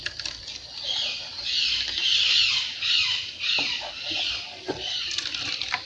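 A hand scraping and rubbing a crumbly food mixture around a stainless steel plate, in uneven scratchy strokes with a few small clicks against the metal.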